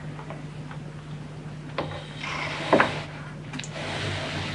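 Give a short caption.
Weaving on a wooden rigid heddle loom. Several sharp wooden knocks and clacks come as the heddle is moved and beaten.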